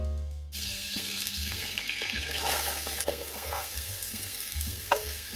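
Lumps of pork fat sizzling as they melt in a hot cooking pot, starting about half a second in, with a single sharp tap near the end.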